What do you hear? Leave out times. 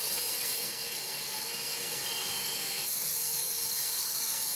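Sawmill saw running and cutting through a log as it is fed past the blade on a hand-pushed carriage. It makes a loud, steady machine noise with a strong hiss.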